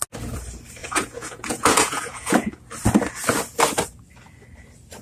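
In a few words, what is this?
packaging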